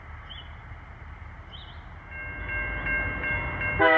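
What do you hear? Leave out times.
Railroad grade-crossing bell ringing steadily while an approaching train's low rumble grows louder.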